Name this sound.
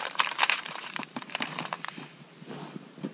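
fishing lures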